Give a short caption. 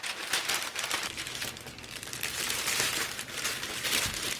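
Plastic courier mailer bags crinkling and crackling as hands handle them and pull them open.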